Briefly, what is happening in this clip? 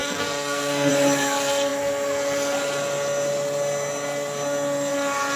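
Radio-controlled model airboat's motor and air propeller running with a steady buzzing whine.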